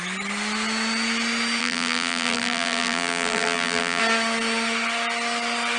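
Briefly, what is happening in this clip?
Handheld electric random orbital sander starting up and running on a flat board.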